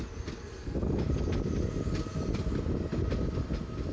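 Stadler FLIRT electric multiple unit approaching along a station platform: a steady rumble from the running gear, with irregular clicks as the wheels cross rail joints and points, and a thin steady whine setting in about a second in.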